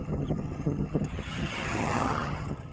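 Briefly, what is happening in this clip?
Diesel engine of a grey Renault truck tractor unit with trailer, running as the truck pulls away and drives closer.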